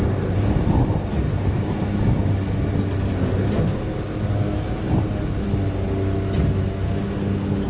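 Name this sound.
ferry engine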